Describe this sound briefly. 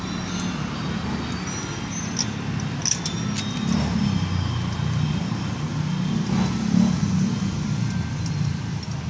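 Steady low rumble of passing road traffic, swelling a little now and then.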